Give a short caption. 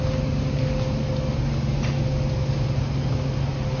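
Steady low mechanical hum with a thin, even whine above it, from the store's refrigerated beer coolers running.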